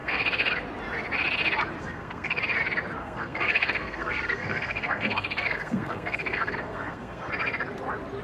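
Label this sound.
frog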